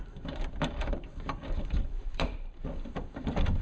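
An interior door being unlatched and pushed open: a run of irregular clicks and knocks, with one sharp click about two and a half seconds in the loudest, over the rustle of a handheld camera.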